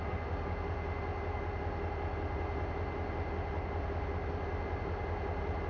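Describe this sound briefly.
A consist of EMD GP-series diesel locomotives rolling past, their engines running with a steady heavy low drone.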